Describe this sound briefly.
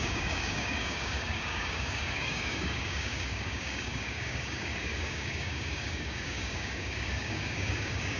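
Florida East Coast Railway freight train cars rolling steadily past at close range: a continuous low rumble and rattle of wheels on rail, with a faint steady high whine from the wheels.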